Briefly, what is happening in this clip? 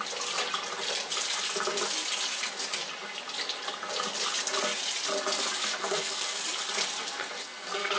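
Kitchen faucet running into a stainless steel sink, starting up right at the outset. The splashing wavers and briefly dips as the stream falls on hands and a wet puppy being rinsed under it.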